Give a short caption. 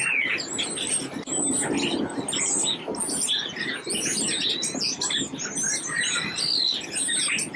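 Many small songbirds chirping at once: a dense, continuous chatter of short, high chirps, many of them falling in pitch.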